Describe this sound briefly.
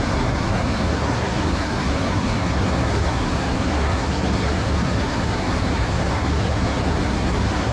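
Steady rush of river water running fast over a shallow stretch below a weir.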